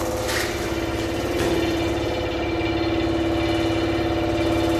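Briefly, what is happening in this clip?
Freeze dryer machinery running with a steady hum and a droning tone.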